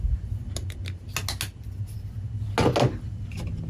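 Sewing machine's metal needle plate being set back into place over the bobbin area: a few light clicks about one and a half seconds in, then a louder metal clack near three seconds as it seats on the machine bed.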